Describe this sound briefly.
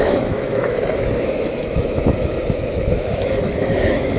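Longboard wheels rolling over rough, cracked asphalt, a steady rumble.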